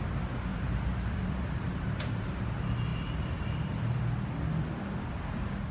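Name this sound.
traffic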